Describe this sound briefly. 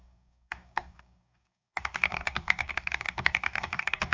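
Fast, continuous typing on a custom 60% mechanical keyboard with a 3D-printed PLA case, NK Silk linear switches and MT3 keycaps, the case dampened with foam and poly-fil: a dense stream of keystrokes.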